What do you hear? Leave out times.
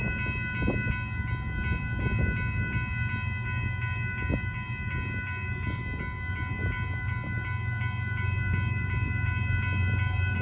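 Railroad grade-crossing warning bells ringing steadily.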